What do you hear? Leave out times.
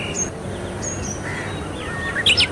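Birds chirping and calling outdoors.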